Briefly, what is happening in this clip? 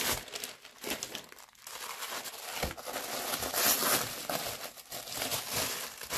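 Parcel packaging crinkling and rustling as it is opened and unwrapped by hand, in a run of rustles broken by short pauses.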